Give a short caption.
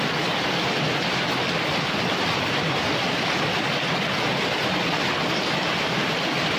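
Steady rain falling, with a stream of runoff from the roof edge splashing into a puddle on gravel.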